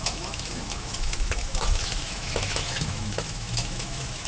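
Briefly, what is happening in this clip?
Eel sizzling as it cooks, with many scattered sharp clicks and taps of kitchen tools throughout.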